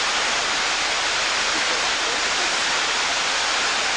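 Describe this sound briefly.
Water cascading over a stepped weir: a steady, unbroken rush of white water.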